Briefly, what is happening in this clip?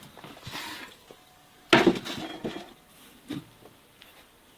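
Kitchen clatter of cookware and utensils on a wooden surface.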